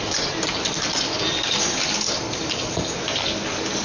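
Irregular light clicks of poker chips and playing cards being handled at a casino poker table, several a second, over low room noise.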